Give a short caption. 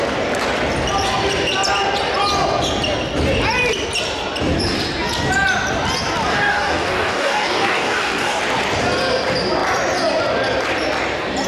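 Basketball being dribbled on a hardwood gym floor during a live game, with players' and spectators' voices echoing in the large gym throughout.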